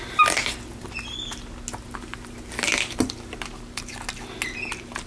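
Capuchin monkey biting and chewing kernels off a corn cob: scattered short crunches and clicks, loudest near the start and again about three seconds in.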